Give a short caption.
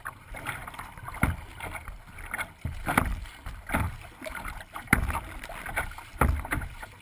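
Choppy waves splashing and slapping against a small plastic kayak's hull, with a continuous rush of water and several sharp knocks at irregular intervals.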